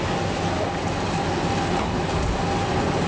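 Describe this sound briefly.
A machine running: steady noise with a low hum.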